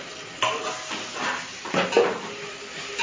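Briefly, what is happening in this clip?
A cooking utensil stirring and clattering against a pan, irregular knocks and scrapes, as tomatoes and green chillies go into the frying onion masala, with a steady sizzle of hot oil underneath.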